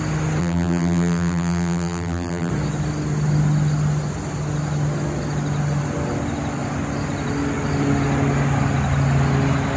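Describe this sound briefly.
The twin piston engines of a Cessna 402C flying overhead, a steady low drone that slowly grows louder as the plane passes.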